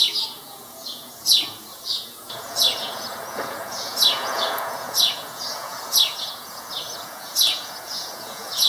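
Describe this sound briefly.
A young sparrow chirping.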